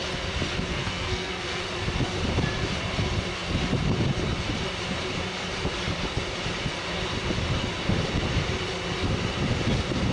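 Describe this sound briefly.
Freight train of car-carrier wagons loaded with vans rolling past, a steady rumble of wheels on the rails with many small irregular knocks.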